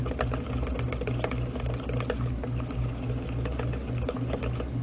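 Slime mixture of glue and contact lens solution being stirred in a stainless steel bowl: faint wet clicks and scrapes, over a low hum that pulses steadily.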